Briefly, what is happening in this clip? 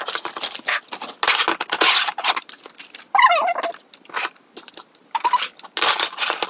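Thin plastic packaging bags crinkling and rustling as they are handled and torn open, with irregular clicks and taps of hard plastic toy parts being set down and fitted together. A few short squeaks come through now and then.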